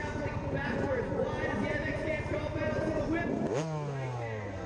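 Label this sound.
motorcycle engine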